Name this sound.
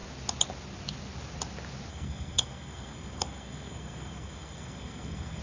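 computer mouse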